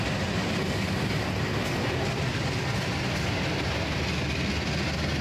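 KAI CC 206 diesel-electric locomotive (GE C20EMP) passing close by. Its diesel engine runs with a steady low drone over the noise of its wheels on the rails.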